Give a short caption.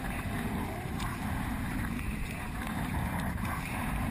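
Sea kayak paddling in choppy water: a double-bladed paddle dipping and splashing on alternating sides, with water lapping the hull. Wind rumbles steadily across the camera's microphone and is the loudest sound.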